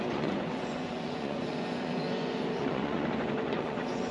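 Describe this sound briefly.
Yanmar mini excavator's diesel engine running steadily at working throttle, heard close up from the operator's seat while the machine works its hydraulics.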